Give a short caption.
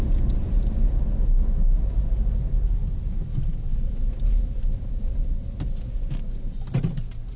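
Car heard from inside its cabin while driving slowly: a steady low rumble of engine and tyres.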